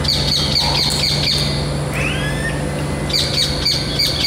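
Birds calling: one repeats a sharp high chirp about four times a second, in two bouts, the second starting a little over three seconds in. Between the bouts comes a single short sliding call. A faint steady low hum runs underneath.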